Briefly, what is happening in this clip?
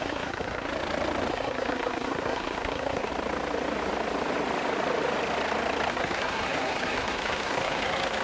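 Messerschmitt-Bölkow-Blohm Bo-105LS helicopter coming in to land.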